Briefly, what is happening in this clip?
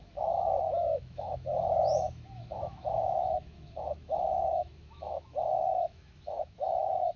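Two spotted doves cooing against each other in a contest.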